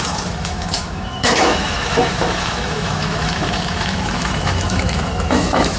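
Omelette frying with a steady sizzle in a pan. About one and a half seconds in there is one sharp knock as it is flipped over with a wooden spatula, and near the end two short knocks as a glass lid is set down on the pan.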